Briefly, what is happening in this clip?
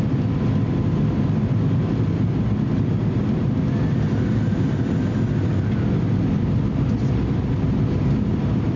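Cabin noise inside an Airbus A350-900 on final approach: a steady low rumble of engines and airflow, with a faint steady hum above it.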